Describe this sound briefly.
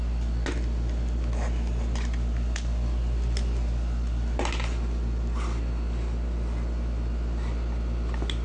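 A steady low hum runs throughout.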